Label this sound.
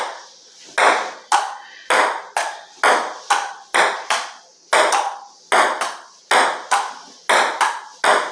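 ping pong ball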